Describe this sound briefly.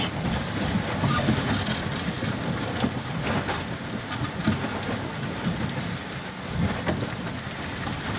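Strong wind and rough sea around a small wooden fishing boat: a steady rushing, broken by short knocks and thumps of waves against the hull.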